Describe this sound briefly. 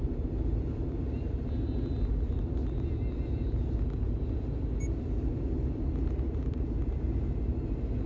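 Steady road noise inside a car's cabin at highway speed: an even, low rumble of tyres and engine that does not change.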